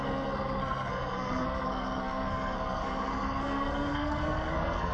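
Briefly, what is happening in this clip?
Vehicle engine heard onboard on a race circuit.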